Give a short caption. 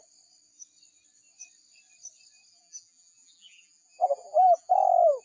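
Spotted dove (tekukur) cooing, played as a hunter's lure call.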